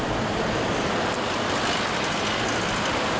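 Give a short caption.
Vehicle engine and road noise heard from inside the cabin while driving on a rough mountain road. A steady engine hum rises slowly in pitch.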